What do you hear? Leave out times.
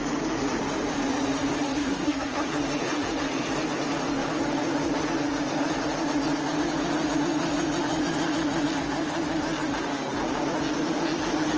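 Many Yamaha RX-King two-stroke motorcycles running together, a loud, steady mass of engine and exhaust noise.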